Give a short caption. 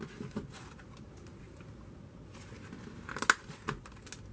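Thick cloud cream slime being squished, folded and stretched by hand, giving irregular sticky clicks and pops, sometimes several in quick succession.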